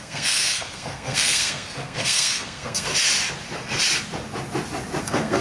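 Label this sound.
steam train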